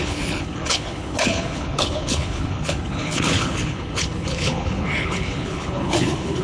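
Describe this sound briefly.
Badminton rackets hitting a shuttlecock back and forth in rallies.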